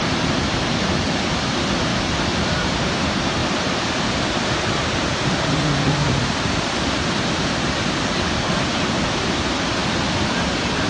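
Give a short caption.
Steady, unbroken rushing of a large waterfall, Niagara's American Falls.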